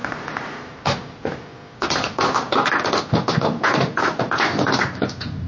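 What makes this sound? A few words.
taps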